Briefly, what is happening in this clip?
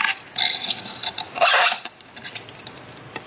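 Fingers rubbing and smoothing a paper sticker onto a thin clear plastic cup.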